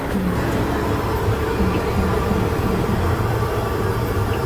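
Battered tempe deep-frying in a wide wok over a gas burner: a steady low rumble from the burner under the even sizzle of the oil.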